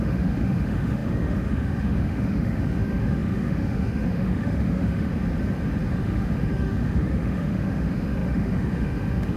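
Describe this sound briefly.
Steady low rumble of an Airbus A380's engines and rushing air, heard inside the cabin at a window seat, with a faint steady hum above it.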